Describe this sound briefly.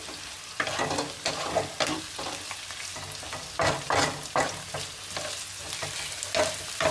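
Chopped vegetables sizzling as they are stir-fried in hot oil in a kadhai, a steady hiss broken by the scrapes and knocks of stirring against the pan at irregular intervals.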